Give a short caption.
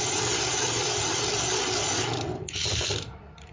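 Small electric motor and gears of a remote-control toy praying mantis running as its legs walk.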